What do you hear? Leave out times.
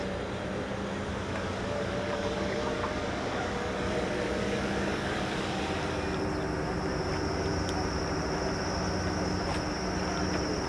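Steady engine drone of a warship and its tugboats in harbour, with even background noise.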